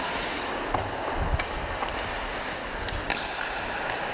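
Ice hockey skates carving and scraping on the ice as the player skates, with a few sharp clicks of the stick blade on the puck.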